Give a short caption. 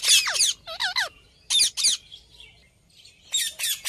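Indian ringneck parakeets calling: loud, shrill, harsh shrieks repeated in quick runs of several notes, in bursts separated by short pauses.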